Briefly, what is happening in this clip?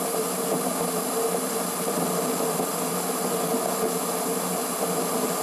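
Wind and road noise from a camera mounted on a car's front grille at highway speed, played back sped up so that it becomes a steady, high, machine-like whirring rush with a constant hum.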